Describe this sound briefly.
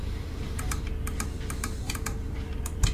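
Small push buttons on an FA-VA4 vector antenna analyzer clicking under a fingertip: a string of faint, sharp clicks, some in quick runs of several, as its menu is stepped through, over a faint steady hum.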